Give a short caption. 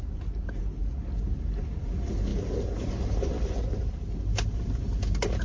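Car driving over a rough dirt trail, heard from inside the cabin. The engine and tyres make a steady low rumble, with scattered knocks and rattles from the bumps.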